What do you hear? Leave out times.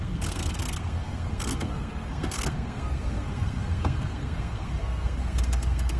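Steady low rumble inside a car's cabin.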